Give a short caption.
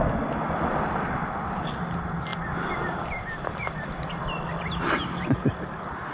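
Crickets chirping steadily in the background at dusk, a fast pulsing high-pitched trill.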